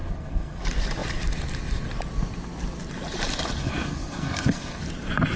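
A bass splashes at the surface about three and a half seconds in as it throws the hook and drops back into the river, over a steady low rumble of wind and water. A few sharp clicks of fishing gear follow near the end.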